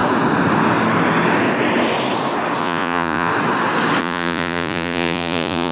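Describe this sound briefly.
Ocean surf washing onto a sandy beach.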